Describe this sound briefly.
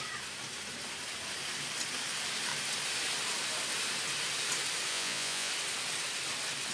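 Steady rain-like hissing noise that slowly builds.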